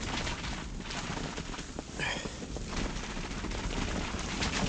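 Väinö Bunker 3 ice-fishing tent's fabric flapping and snapping rapidly in strong, gusty wind, a steady crackle of small bangs over wind noise.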